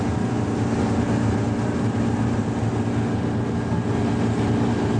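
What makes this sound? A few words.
boat motor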